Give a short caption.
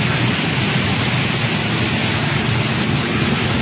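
Steady roar of fast-flowing muddy floodwater rushing past a concrete barrage pier.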